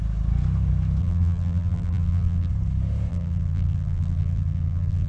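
Off-road 4x4 engines running with a steady low drone as the vehicles work up a loose rocky hill climb.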